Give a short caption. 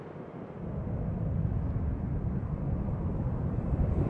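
Jet engines of a Boeing 737-800, twin CFM56 turbofans, running as the airliner taxis.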